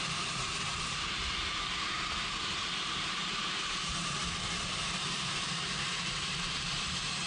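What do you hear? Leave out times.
Belt grinder running with a steel knife blade held against its abrasive belt: a steady grinding hiss. The hiss changes character abruptly several times.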